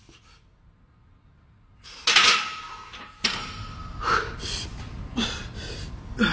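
Steel barbell lifted off the rack's J-hooks about two seconds in, a sharp metallic clank that rings on for about a second, followed by a few short strained grunts from the lifter on the bench.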